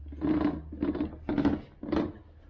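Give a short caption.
Irregular clunks, knocks and scrapes of a red wheeled oil drain caddy being handled, its funnel pan and stand pole being set up, over a steady low hum.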